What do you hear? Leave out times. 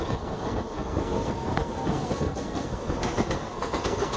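Wheels of an ICF passenger coach running over the track at speed, a dense, continuous clickety-clack of clicks over rail joints and points.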